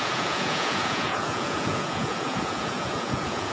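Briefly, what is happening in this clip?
Steady rushing noise of wind on the microphone.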